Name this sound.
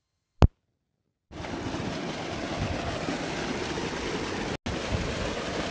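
flowing water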